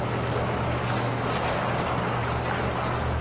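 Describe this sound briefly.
Commercial garage door operator running, its electric motor and belt-and-pulley drive giving a steady low hum under a mechanical rattle.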